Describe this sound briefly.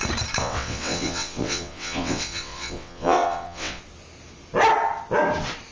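Young Doberman pinscher puppy barking in play.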